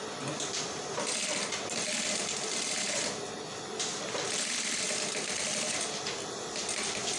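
Sewing machine stitching through layers of fabric in several short runs, stopping and starting again as the fabric is guided.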